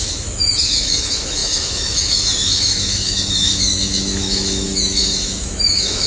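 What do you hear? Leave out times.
Dense insect chorus in forest undergrowth, a steady high buzzing that fills the air.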